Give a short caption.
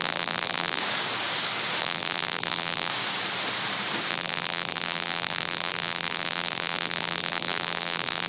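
Steady rain falling without letup, with a few sharp drip ticks here and there.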